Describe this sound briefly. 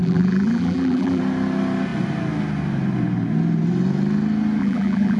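GAZ-66 truck's engine revving up and down over and over as it churns through deep mud.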